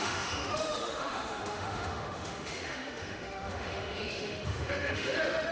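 Badminton doubles rally in a large hall: rackets hitting the shuttlecock and players' footwork on the court, with voices in the background.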